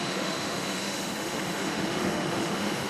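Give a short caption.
Steady jet airliner noise.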